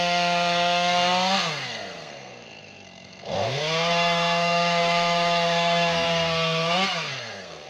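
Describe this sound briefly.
Chainsaw bucking small limbs into firewood blocks.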